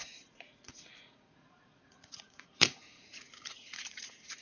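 A stack of glossy baseball cards handled and slid one past another by hand: faint rustling and light clicks, with one sharp snap a little under three seconds in.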